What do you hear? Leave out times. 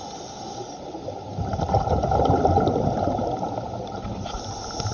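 Scuba diver breathing through a regulator underwater, heard from the diver's own camera.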